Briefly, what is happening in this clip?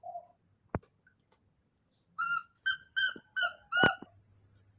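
A series of short, pitched animal calls.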